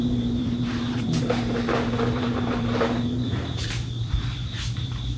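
Cordless impact driver's motor running in a steady hum while driving screws into the 2x4 legs, stopping about three and a half seconds in. A few light knocks come after.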